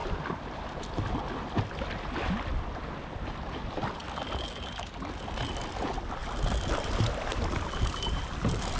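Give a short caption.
Kayak paddling in the sea: the paddle splashes and water sloshes against the boat, with wind buffeting the microphone.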